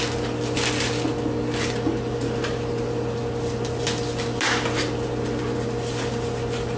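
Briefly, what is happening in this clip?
Hands rustling and handling the wrapping of a small Coach card case as it is unwrapped, in scattered soft crinkles and taps.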